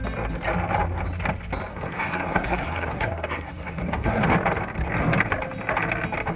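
Underwater sound picked up by a camera submerged in a wire crawfish trap: dense, irregular clicking and rattling over a low steady hum.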